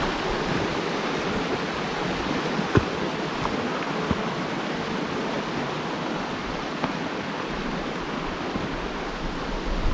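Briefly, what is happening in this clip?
Steady rushing of running water, slowly fading, with a few light clicks.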